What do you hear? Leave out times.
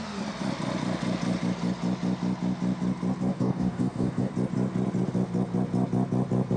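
Fuel-injected Mazda 13B peripheral-port rotary race engine idling with a rapid, choppy pulse.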